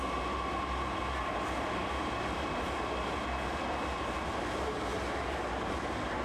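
Hohhot Metro Line 2 subway train pulling out of an underground station and running past behind the platform screen doors: a steady, loud rumble of wheels on rail. A high tone from the train fades out about a second in.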